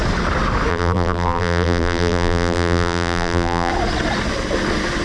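Wind rushing over the microphone and mountain-bike tyres rolling on the dirt trail while riding down it: a loud, steady rush with a heavy low rumble.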